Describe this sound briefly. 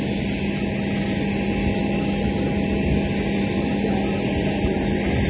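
Steady, distant jet noise of BAE Hawk jets' turbofan engines.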